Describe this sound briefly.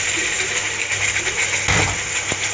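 Tomato, garlic and ginger paste hitting hot oil and fried onions in a kadai.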